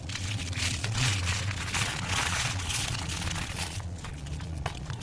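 Fingers crumbling a soft, dusty chunk of concrete, with grit and small stones crackling as they fall into a plastic sieve basket. The dense crumbling starts about half a second in and thins to scattered ticks near the end, over a steady low rumble.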